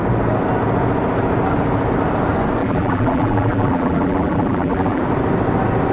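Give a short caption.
Computerized embroidery machine with bead and sequin attachments running: a steady, fast mechanical clatter of needle strokes.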